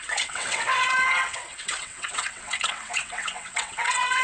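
Pigs eating wet feed, with a steady run of wet chewing and smacking clicks. Two short high-pitched animal calls cut through, about a second in and again near the end.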